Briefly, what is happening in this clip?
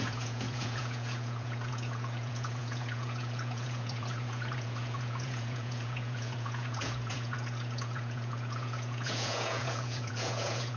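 Water dripping and trickling over a steady low hum.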